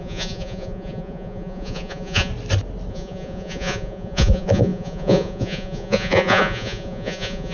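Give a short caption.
Knife and spoon cutting and scraping around a hard peach stone, with scattered short clicks and knocks of metal utensils against the cutting board.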